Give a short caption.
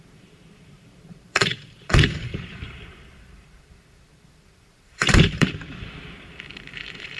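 Aerial firework shells bursting overhead.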